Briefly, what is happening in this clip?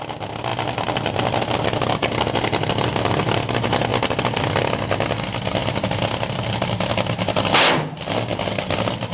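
Nitro-burning drag racing engine running a pit warm-up, loud and steady.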